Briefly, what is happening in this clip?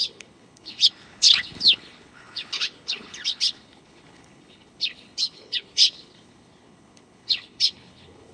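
A flock of Eurasian tree sparrows chirping: short, sharp, high chirps come irregularly, sometimes in quick clusters.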